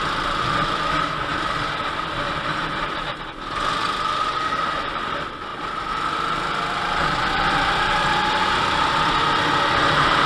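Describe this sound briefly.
Rental go-kart engines running at low speed in the pit lane.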